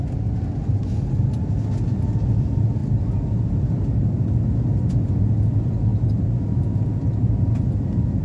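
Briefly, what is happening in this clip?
Airbus A320-family jet engines heard inside the cabin, spooling up for take-off.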